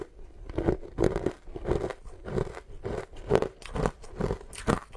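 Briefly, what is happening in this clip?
Close-miked biting and chewing of green coloured ice.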